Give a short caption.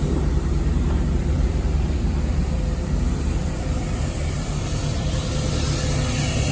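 2007 JCB JS220LC 22-tonne excavator's diesel engine running steadily.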